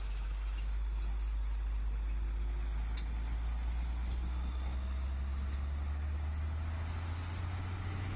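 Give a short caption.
International DT466 diesel engine of a medium-duty box truck running low.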